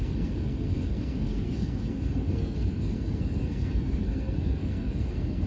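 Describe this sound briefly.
Covered hopper cars of a freight train rolling past: a steady low rumble of steel wheels on rail, with a faint steady high whine above it.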